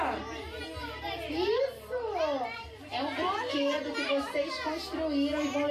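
Young children's voices calling out and chattering as they play, their pitch sweeping up and down.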